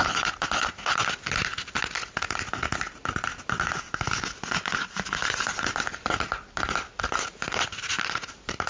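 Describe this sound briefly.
Fingertips fast tapping and scratching an empty cardboard paper-roll tube, close to the microphone.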